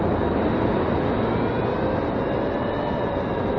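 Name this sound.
siren-like wail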